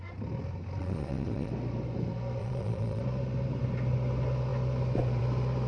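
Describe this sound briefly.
JCB 3DX backhoe loader's diesel engine running close by as the machine drives and works.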